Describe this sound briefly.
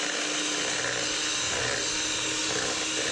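A couple of knocks.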